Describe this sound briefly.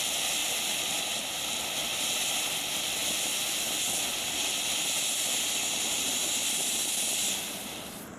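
A 200 g cone firework fountain spraying sparks with a steady rushing hiss.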